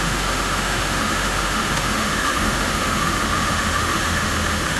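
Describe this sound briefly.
BMW N52 2.5-litre inline-six idling steadily during a cylinder balance test, with its ignition coil connectors being unplugged one at a time to find the misfiring cylinder.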